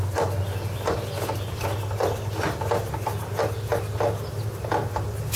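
Screwdriver driving a screw down into the plastic mounting posts of a CPU fan shroud: irregular small clicks and ticks, roughly two a second, over a steady low hum. The super-glued plastic posts are cracking under the screw.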